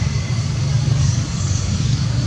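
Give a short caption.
Outdoor ambience: a steady low rumble.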